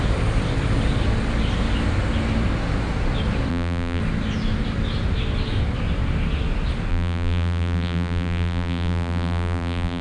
Roadside, Traffic sounds coming and going, Birds, (Sound and Taiwan -Taiwan SoundMap project/SoundMap20121129-11), Binaural recordings, Sony PCM D50 + Soundman OKM II